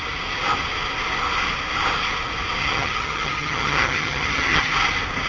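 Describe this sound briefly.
Pressure washer running with its high-pressure jet spraying steadily, the water hissing and splattering against a plastic bottle of cola as it cuts into it.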